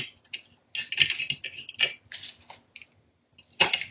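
Paper banknotes and a clear plastic binder pocket being handled: a string of short, irregular crisp rustles and crinkles, with a brief cluster near the end.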